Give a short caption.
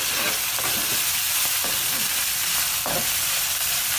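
Mixed vegetables and scrambled egg frying in a wok with a steady sizzle. A spatula scrapes and taps against the pan as they are stirred.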